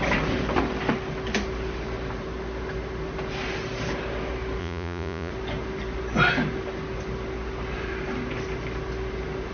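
A steady low hum with a faint constant tone, broken by a few faint knocks and rustles of handling.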